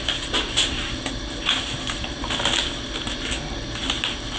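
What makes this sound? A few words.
handling items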